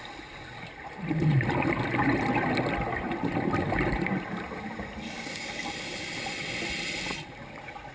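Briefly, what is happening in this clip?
Scuba diver breathing through a regulator underwater.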